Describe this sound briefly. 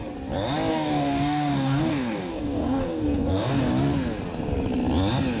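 Brand-new Dedra petrol chainsaw cutting logs. Its engine pitch rises and falls again and again as it is throttled up and loaded in the cut.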